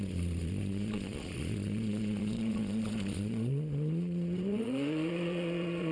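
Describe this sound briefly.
Mitsubishi Magna's engine being driven hard through a muddy gymkhana course, its revs climbing and falling again and again through corners and gear changes, heard from a camera mounted on the car's roof.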